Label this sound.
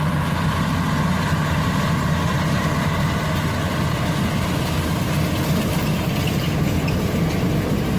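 combine harvester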